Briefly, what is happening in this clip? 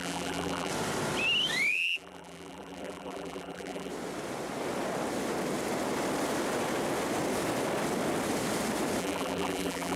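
Steady rush of water and wind noise from kayaks paddled at sprint pace, with paddle blades splashing, heard from a boat moving alongside.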